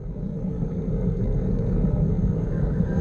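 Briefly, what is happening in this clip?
Steady wind rumble on a bicycle-mounted camera's microphone as the bike rolls over asphalt.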